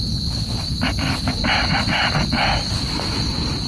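Steady high-pitched drone of an insect chorus, with a run of short scuffing noises between about one and three seconds in.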